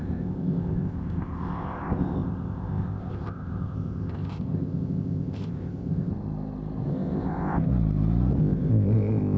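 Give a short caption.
Honda CB650F inline-four engine idling steadily.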